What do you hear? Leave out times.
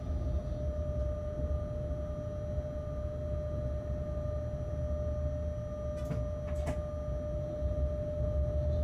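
Locomotive cab noise at low shunting speed: a steady low rumble with a constant hum.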